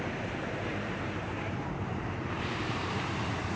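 Steady rushing of a small stream's flowing water, an even hiss-like noise with no break.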